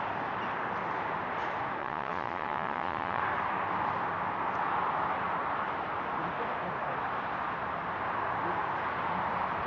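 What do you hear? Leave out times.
Steady outdoor ambience: an even hiss with faint distant conversation now and then.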